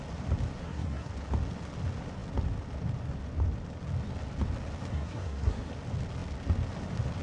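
Heavy rain pelting a car's windshield and roof, heard from inside the car, with a low uneven rumble. Faint knocks come about once a second as the windshield wipers sweep.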